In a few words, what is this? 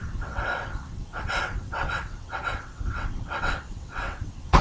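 breathing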